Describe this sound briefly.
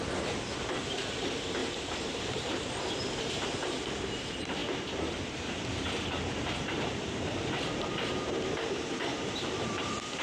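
New York City Subway train pulling out along an elevated curved track, wheels clattering over the rail joints with some wheel squeal.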